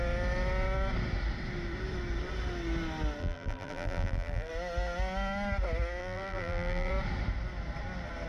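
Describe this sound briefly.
Honda CR125 two-stroke single-cylinder engine of a shifter kart, heard from on board, revving hard through the gears: its pitch climbs again and again, dropping back at each gear change or when the throttle comes off for a corner.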